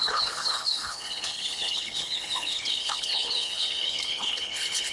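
Water splashing and sloshing as hands rub shallots and garlic cloves in a clay pot of water, with birds chirping in rapid repeated notes throughout. A sharp click near the end.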